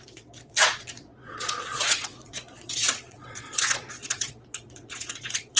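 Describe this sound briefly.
Foil wrapper of a 2022 Topps Gallery baseball card pack being torn open and crinkled by hand: a run of irregular crackling rustles.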